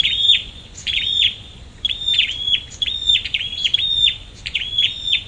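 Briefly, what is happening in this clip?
A flowerpecker (chim sâu đầu đỏ) calling.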